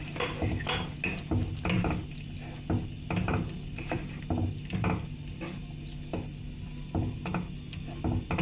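Wooden spatula stirring chicken pieces through a milky gravy in a non-stick pot, scraping the pan, with irregular knocks of the spatula against the pot a little over once a second.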